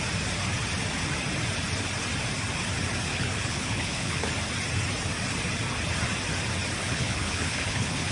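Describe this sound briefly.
Steady hiss-like background noise with a low rumble underneath, even throughout with no distinct events.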